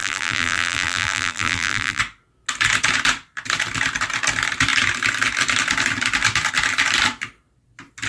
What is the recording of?
Sound effects > Objects / House appliances
A typewriter typing.